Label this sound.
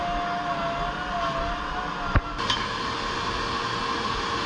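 shop machinery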